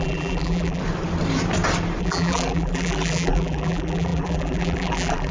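Steel ladle stirring and scraping through a bubbling mixture of grated raw mango and melted jaggery in a metal pan, in repeated strokes, with one sharper clink of the ladle against the pan about two seconds in.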